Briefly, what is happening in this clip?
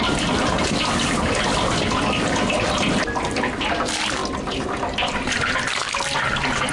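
Liquid splashing and draining: hot whey running off fresh tofu curds as they are scooped and strained through a cloth.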